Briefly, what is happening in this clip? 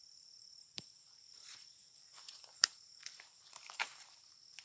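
Rainforest insects droning steadily at a high pitch, with irregular sharp crackles and snaps of footsteps on dry leaf litter.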